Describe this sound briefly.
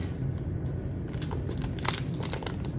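Small parts bag being worked and torn open by hand.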